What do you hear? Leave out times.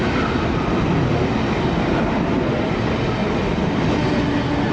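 ICE high-speed train pulling into a station alongside the platform and slowing, its wheels rumbling on the rails.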